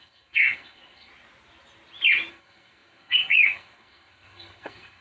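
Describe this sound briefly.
Red-whiskered bulbul calling.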